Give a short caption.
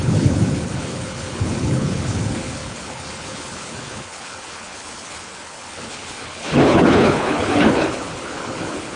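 Steady rain falling during a thunderstorm, with thunder rumbling several times.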